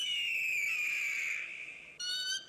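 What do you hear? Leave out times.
Eagle calling: one long, high scream that falls slightly in pitch.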